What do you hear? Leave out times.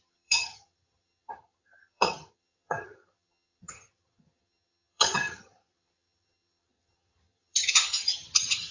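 Metal spoon and knife scraping and clinking against a glass mixing bowl while sticky chocolate cornflake mixture is scraped out.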